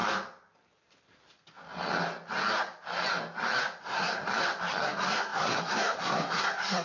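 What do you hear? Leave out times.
Rob Cosman medium tenon saw cutting down the grain of a poplar board. A few short starting strokes, a brief pause.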